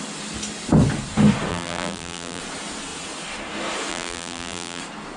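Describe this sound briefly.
Knocks, thuds and scrapes of a heavy wooden loudspeaker cabinet being handled, its lid opened and shut. The handling comes in two bouts, with a quieter stretch of steady hiss between them.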